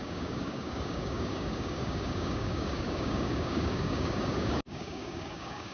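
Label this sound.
waterfall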